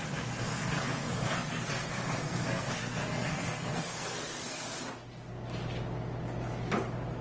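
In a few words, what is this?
gas torch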